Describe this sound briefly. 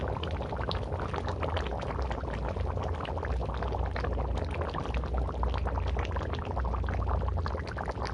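Thick chicken curry gravy with potatoes boiling in a large kadai: a steady bubbling thick with small pops, over a low hum.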